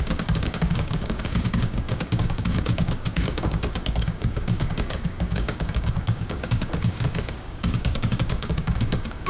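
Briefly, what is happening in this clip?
Computer keyboard typing: a continuous run of quick key clicks. It is a background-noise track mixed over the video, not typing done on screen.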